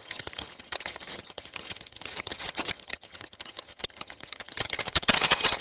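Shop work sounds: irregular clicks and knocks, then a loud hissing burst with a high whine for about a second near the end.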